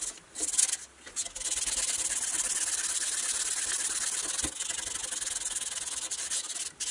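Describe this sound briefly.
Compressed-air tool blasting in long trigger-held bursts.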